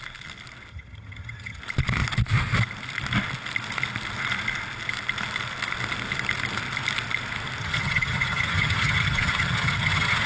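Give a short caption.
Skis sliding through fresh snow with small knocks and clicks.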